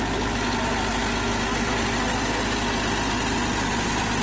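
TAFE 5900 DI tractor's diesel engine running at a steady speed as the tractor works through deep mud.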